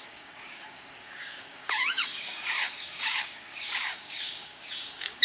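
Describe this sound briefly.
Rose-ringed parakeet giving repeated short, shrill down-slurred calls, some of them loud, in bouts with pauses between, over a steady high insect drone.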